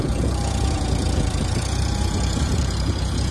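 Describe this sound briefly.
Eicher 551 4x4 tractor's diesel engine running steadily under load as it pulls a rotary tiller through flooded paddy mud.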